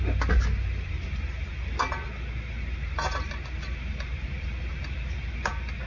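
A few light clicks and taps from handling the power supply's opened front-panel circuit board in its plastic shell, the sharpest about one and a half seconds in and another near the end.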